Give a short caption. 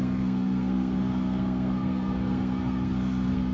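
Boeing 757-200's Pratt & Whitney PW2000-series turbofans running steadily in the climb after takeoff, heard inside the cabin by the wing: a constant loud drone with a low steady hum and rushing airflow.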